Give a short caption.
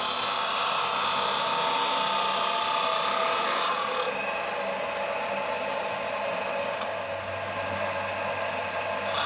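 Electric abrasive chop saw running with a steady whine.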